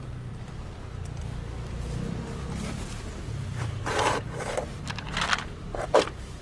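Plastic cat food bowl holding dry kibble pushed and slid by hand across a plywood floor: a handful of short scrapes and rattles from about three and a half seconds in, the sharpest near the end, over a steady low background rumble.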